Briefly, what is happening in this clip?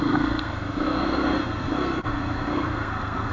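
Dirt bike engine running at low, steady throttle, its pitch wavering slightly as the rider eases along.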